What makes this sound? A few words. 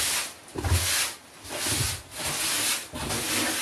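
broom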